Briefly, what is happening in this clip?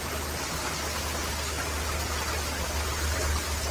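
Heavy rain pouring steadily.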